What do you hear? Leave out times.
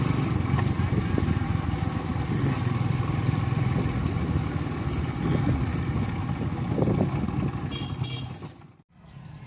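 A vehicle travelling along a wet road.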